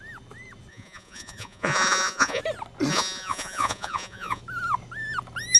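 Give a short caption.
Chihuahua puppy whining and whimpering.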